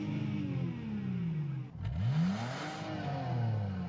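Car engine revved while parked, twice: each time the pitch climbs quickly and then drops back slowly toward idle.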